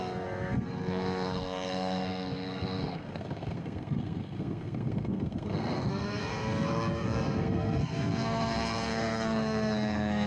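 Engine and propeller of a Katana aerobatic radio-controlled model plane in flight, running steadily at high power. About three seconds in it is throttled back. About five and a half seconds in it opens up again with a rising pitch and holds steady.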